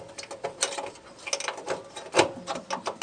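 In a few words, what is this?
air tool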